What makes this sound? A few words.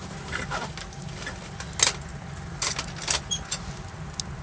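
wood stove fire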